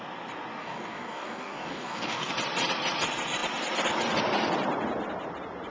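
A motor vehicle passing close by on the road: its rushing noise swells from about two seconds in and fades again over the next few seconds, over a steady rush of air and road noise from the moving bicycle.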